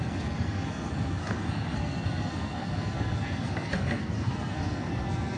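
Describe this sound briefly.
Steady low rumble of an idling vehicle engine over street noise, with a few faint clicks.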